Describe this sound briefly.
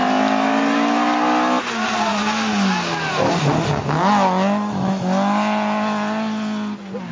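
Ford Escort Mk II rally car's engine revving hard, its pitch repeatedly climbing through the gears and dropping sharply on lifts off the throttle and downshifts, with tyre noise. The sound changes abruptly a few times as separate passes of the car are cut together.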